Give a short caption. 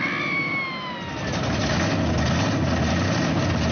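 Engines of lifted Chevrolet pickup trucks revving hard as they plow through deep mud, the pitch rising and falling with the throttle.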